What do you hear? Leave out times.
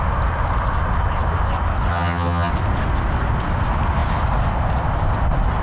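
Wind rumbling on the microphone, with a patter of soft thuds of feet running on grass.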